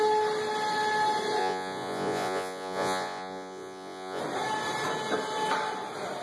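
Plastic injection moulding machines running, a steady mechanical noise with held whining tones that come and go at a couple of different pitches, the longest near the start.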